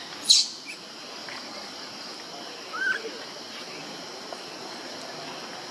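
Newborn macaque crying in distress: a shrill falling squeal at the start, a sharp high shriek about half a second in, and a short squeak around three seconds, over a steady insect hiss.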